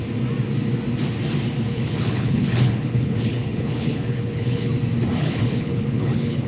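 Car wash water jets spraying the car, heard from inside the cabin as irregular surges of hiss and pelting on the windshield and body, starting about a second in, over a steady low machinery hum.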